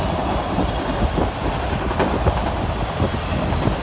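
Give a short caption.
Freight train of auto rack cars rolling past, with a steady rumble and wheel noise on the rails.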